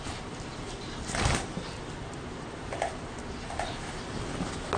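Onagadori rooster moving and preening in a small tiled room: a brief rustle about a second in, a couple of faint short sounds, then two sharp clicks close together near the end.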